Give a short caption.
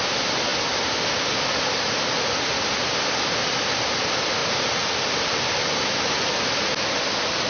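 The Yukankoski (White Bridges) waterfall, a tall cascade pouring over stepped rock ledges, with a steady, unbroken rush of falling water.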